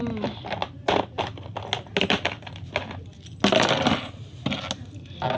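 Small plastic toys being handled and set down on a table: irregular clicks and knocks, a few louder ones, several seconds apart.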